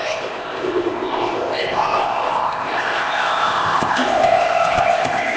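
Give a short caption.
Indoor volleyball rally: the ball is struck hard by hand several times, sharp smacks echoing in a sports hall, over continuous voices from players and crowd.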